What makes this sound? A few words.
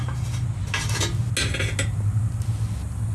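chimney starter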